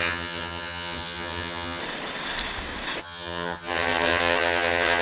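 A person blowing hard on a campfire's embers in two long breaths, a short pause for air between them, with a faint crackle or two from the fire.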